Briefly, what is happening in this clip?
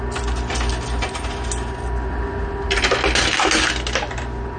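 Coin pusher arcade machine: coins clinking and clicking as they drop onto the moving pusher shelves.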